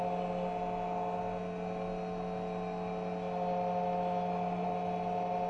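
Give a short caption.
Xtool KNC91 key cutting machine running, its spindle giving a steady whine as it cuts a Suzuki car key.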